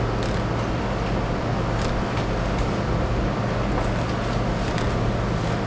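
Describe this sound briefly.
Steady room background noise: a constant low hum with a broad rush over it, and a few faint clicks scattered through.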